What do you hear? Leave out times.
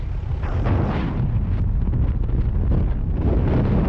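Wind buffeting a GoPro microphone, mixed with the low rumble of an inflatable tube sliding fast over ski-jump slope matting.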